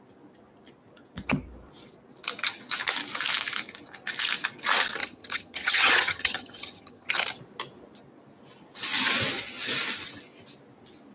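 A trading card pack's foil wrapper being torn open and crinkled by hand, a string of irregular crackling rustles. A softer, smoother rustle follows about nine seconds in.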